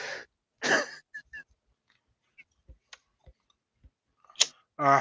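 Mostly quiet, with a few short chuckles and breaths and some faint small ticks. Near the end a lighter is struck with one sharp click to light a cigarette.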